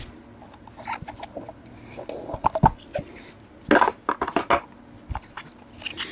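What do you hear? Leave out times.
Gloved hands opening a Panini National Treasures card box and handling the box and the card inside. Scattered clicks, taps and scuffs of cardboard and plastic.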